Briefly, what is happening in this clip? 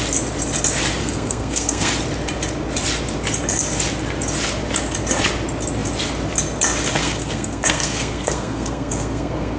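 Seasoned greens being tossed by hand in a stainless steel mixing bowl: irregular rustling of the leaves with light clinks and taps against the bowl.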